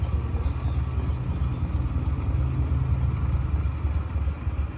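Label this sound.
steam locomotive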